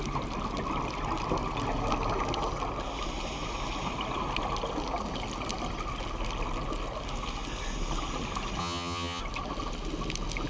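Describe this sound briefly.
Underwater ambience picked up by a diver's camera on a scuba dive: a steady rushing water noise with scattered faint clicks.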